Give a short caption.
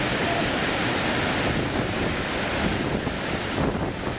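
Steady, loud rush of Horseshoe Falls at Niagara, a very large waterfall pouring into the churning river below, with wind buffeting the microphone.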